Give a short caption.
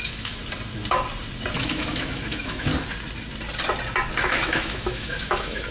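Pork belly sizzling on a flat grill plate, with a few sharp clicks of wooden chopsticks against the grill and a ceramic plate.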